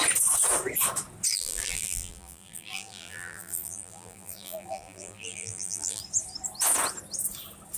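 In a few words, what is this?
bird wings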